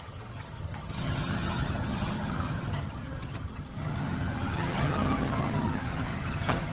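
Forklift engine sound starting about a second in, running and revving up and down as the forklift drives down the loading ramps, with a sharp knock near the end.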